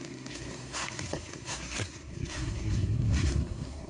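Footsteps and rustling of avocado leaves brushing against a handheld phone as it is moved through the branches, with a few sharp clicks between one and two seconds in and low handling rumble later on.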